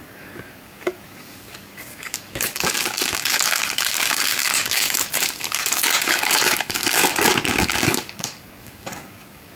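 Foil wrapper of a Donruss soccer trading-card pack crinkling and tearing as it is ripped open by hand, starting about two and a half seconds in and lasting about six seconds.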